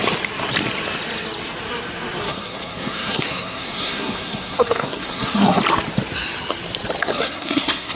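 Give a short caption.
An insect buzzing steadily, with scattered rustles, knocks and wet handling sounds from hands working a freshly killed fallow deer carcass.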